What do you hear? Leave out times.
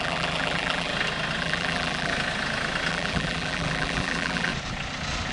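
Compact tractor engine running steadily as the tractor drives.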